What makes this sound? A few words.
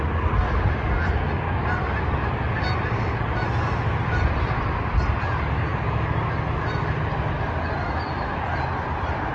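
goose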